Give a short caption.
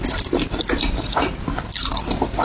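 Close-miked biting and chewing of slices of glazed pork belly: wet mouth sounds with many short, irregular clicks throughout.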